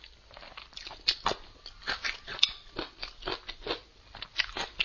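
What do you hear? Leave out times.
Close-miked eating.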